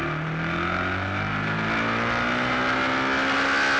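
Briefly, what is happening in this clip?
KTM 1190 Adventure S's V-twin engine heard onboard, its revs rising and falling repeatedly as it pulls up a winding mountain road.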